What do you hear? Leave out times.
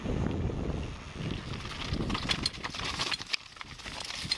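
Downhill mountain bike at speed: a steady rattle and crunch of tyres and frame over gravel and rock, with wind rushing over the microphone.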